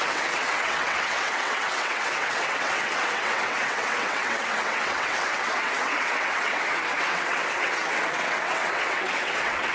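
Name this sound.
applause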